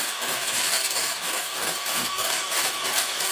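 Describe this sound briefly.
Electric hand mixer running in a bowl of cake batter, a steady motor whine with rapid clattering from the beaters.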